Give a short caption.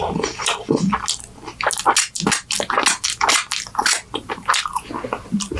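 Close-miked mouth sounds of a man eating a cheeseburger.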